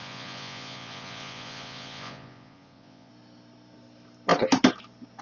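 Hot air rework station blowing steadily on a phone logic board while a BGA chip is desoldered, then shutting off about two seconds in. About two seconds later comes a quick clatter of sharp metal clicks, followed by a couple of lighter ticks.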